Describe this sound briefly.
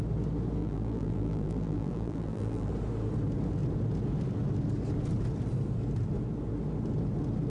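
Mitsubishi Lancer Evolution X MR's turbocharged 2.0-litre four-cylinder, fitted with an aftermarket exhaust and catted test pipe, running steadily under way, heard inside the cabin over road noise.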